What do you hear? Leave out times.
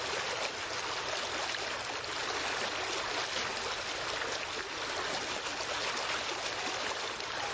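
Steady rush of water splashing and lapping close to the microphone, with a faint low hum underneath.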